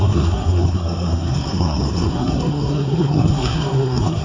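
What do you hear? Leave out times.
Cabin sound of a 2019 ENC Axess city bus on the move, HVAC off: its Cummins Westport L9N natural-gas engine and drivetrain give a steady low rumble under road noise.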